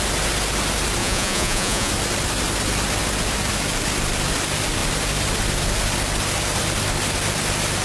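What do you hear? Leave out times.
Steady hiss with a low, even hum underneath and nothing else: the background noise of an old video recording with no narration.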